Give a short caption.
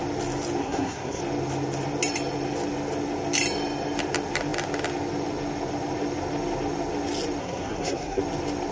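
Electric scooter hub motor spinning its wheel in the air: a steady motor whine with a rubbing scrape and a few clicks.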